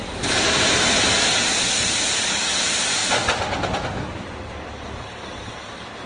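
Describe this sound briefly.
Steam locomotive venting steam.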